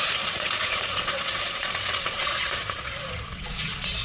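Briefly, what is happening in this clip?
Water poured from a jug into a hot pot of fried garlic slices: a loud sizzling hiss as it first hits the hot oil.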